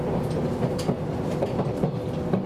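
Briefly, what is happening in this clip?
Electric commuter train running on the Kintetsu Minami-Osaka Line, heard from inside the passenger car: a steady rumble and hum.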